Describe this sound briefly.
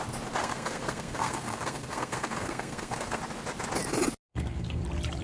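A kitten scratching and digging in cat litter.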